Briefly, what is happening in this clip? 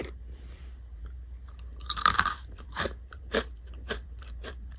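Someone biting and chewing crunchy food close to the microphone.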